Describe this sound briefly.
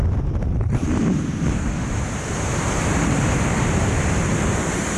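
Freefall wind rushing over the camera microphone during a skydive: loud, steady buffeting noise.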